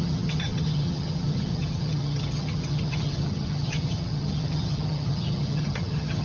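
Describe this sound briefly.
Scattered small clicks and taps of metal parts and screws being handled while a small four-stroke trimmer engine's top end is put back together, over a steady low background hum and a faint high steady tone.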